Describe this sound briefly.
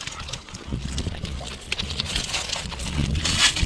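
A dog moving about on a loose pebble beach, the stones clacking and crunching under its paws and a person's sandals, with the dog's snuffling breath close to the microphone as it sniffs at a cast net.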